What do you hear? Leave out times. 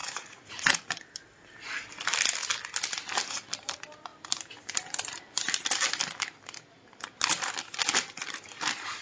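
Clear plastic bags crinkling and rustling as hands handle them and press them down, in irregular crackly bursts with a couple of short pauses.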